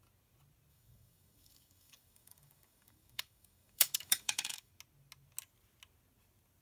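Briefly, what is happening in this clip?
Sharp plastic clicks and clatter of LEGO Technic parts as the pistol's hinged section is swung open and snapped shut.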